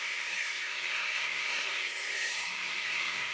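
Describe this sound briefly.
A hacksaw blade, held by hand, sawing into a stainless steel railing tube with steady back-and-forth strokes.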